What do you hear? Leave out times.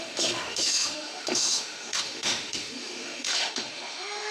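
Metal spoon scraping and clinking against a metal wok while stir-frying shredded bamboo shoots.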